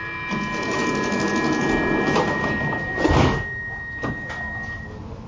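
Metro train door-closing warning: a steady chord of tones sounds as the sliding doors close, ending in a loud rush and thud about three seconds in, followed by two sharp clicks as the doors lock shut. One tone of the chord holds on until about five seconds in.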